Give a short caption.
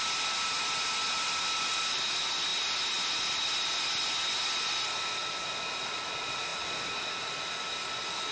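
F-35A's Pratt & Whitney F135 jet engine running on the ground during a hot-pit refuel: a steady rushing noise with a high whine of several steady tones.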